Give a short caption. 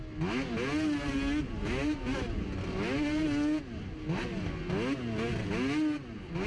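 Polaris two-stroke snocross race snowmobile engine revving hard, its pitch rising and falling again and again as the throttle is worked over the bumps and jumps. A few times it is held steady at high revs, and there are several brief dips where the throttle is let off.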